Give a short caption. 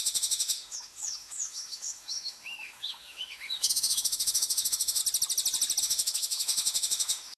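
Songbird master recording of harsh, rapid trills ('tembakan kasar').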